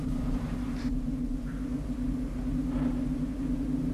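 A steady low droning hum with a rumble beneath it, the background tone of the film soundtrack during a pause in the dialogue.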